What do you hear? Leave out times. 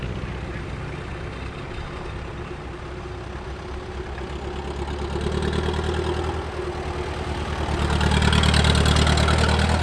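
Engines of vintage farm tractors chugging past one after another.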